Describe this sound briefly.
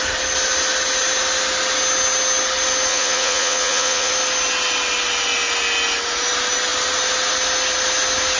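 Small handheld electric mini grinder running at high speed. Its steady motor whine dips slightly in pitch now and then as it grinds against material.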